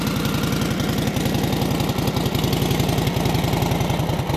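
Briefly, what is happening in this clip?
A 1938 Harley-Davidson EL Knucklehead's overhead-valve V-twin engine cold-starting.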